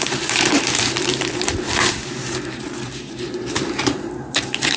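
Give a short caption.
Plastic packaging crinkling and rustling as a padded mailer is opened and a small box in a clear plastic bag is pulled out and handled, with several sharper crackles.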